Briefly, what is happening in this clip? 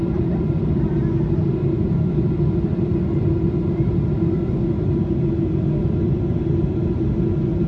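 Boeing 777-300ER cabin noise in flight, heard inside the cabin next to its GE90 engine: a steady rushing drone with a held hum.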